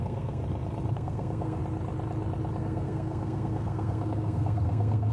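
Tugboat's diesel engine running steadily while towing a barge, a loud continuous drone that grows a little stronger near the end.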